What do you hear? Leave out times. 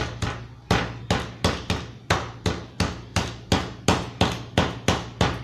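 Raw chicken breast under cling film being pounded flat with a heavy metal cylindrical pounder on a plastic cutting board.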